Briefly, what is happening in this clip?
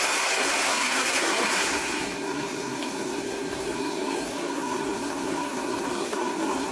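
Philips fully automatic bean-to-cup espresso machine brewing a strong coffee.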